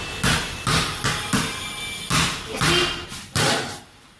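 A basketball dribbled on a hard floor: about eight bounces, a quick run a little under half a second apart, a short pause, then a few slower bounces. The bouncing stops about half a second before the end, as the ball is gathered.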